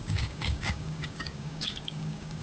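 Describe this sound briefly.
Pressed eyeshadow in a plastic palette being scraped and crushed with a thin pointed tool: rapid gritty scratches and clicks in bunches, with a few short pauses. A faint steady low hum lies under it.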